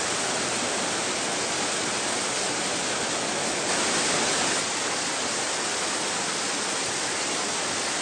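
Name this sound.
river rapids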